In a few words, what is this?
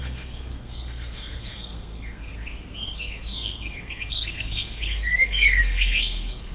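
bird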